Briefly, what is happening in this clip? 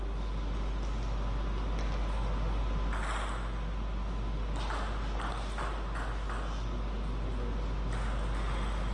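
A table tennis ball clicking off bats and table in short rallies, in several groups of quick sharp hits, over a steady low hum.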